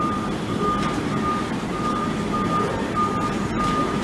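Warning beeper on airport ground equipment, like a vehicle's reversing alarm, beeping on one pitch about every half second over a steady low rumble.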